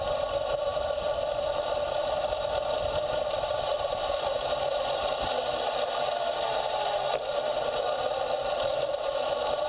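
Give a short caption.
Electric-motor drive rig running under power on pavement: a motor hum that drifts up and down in pitch over rattling of the frame and road noise from the small wheels.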